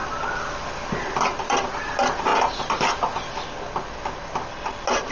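Dried brahmi decoction boiling in a small uruli: irregular small pops and ticks of bubbles bursting, the loudest near the end.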